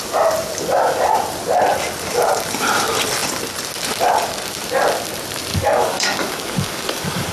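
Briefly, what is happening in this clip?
Hot deep-frying oil sizzling in a cast-iron kazan as a whole fried carp is lifted out and its oil drips back into the pot.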